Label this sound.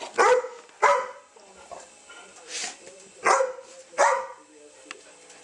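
dog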